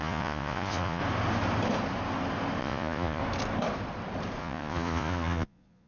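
Road traffic on a busy city street: vehicles passing with a low engine hum and a few sharp knocks. The sound is loudest near the end, then cuts off abruptly.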